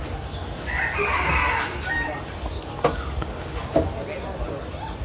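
A rooster crowing once, faint, about a second in, followed by two short clicks.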